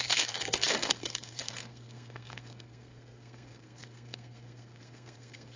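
Foil trading-card pack wrapper crinkling and rustling in the hands for about two seconds, then only a few faint ticks of cards being handled over a steady low hum.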